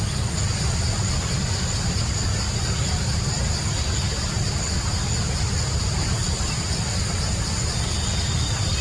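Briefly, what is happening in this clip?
Steady chorus of insects buzzing in several high bands, over a low rumble.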